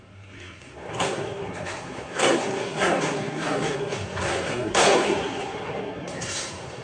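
Irregular knocks, bangs and rattling from work on tubular metal toilet-partition frames, with a few louder bangs in the middle.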